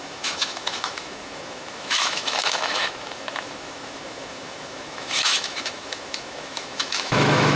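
A few light crackles and taps of a clear plastic takeaway ramen tray and its lid being handled. Near the end a microwave oven starts running with a steady hum.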